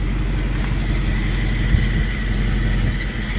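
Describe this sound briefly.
1953 Ford F-100's flathead V8 idling steadily.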